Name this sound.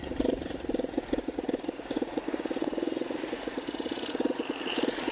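motorcycle engine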